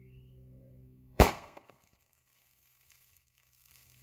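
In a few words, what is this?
pistol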